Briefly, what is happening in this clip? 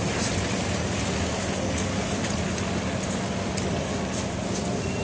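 City street noise: a low, steady rumble of traffic, with a bus driving by, that slowly eases off.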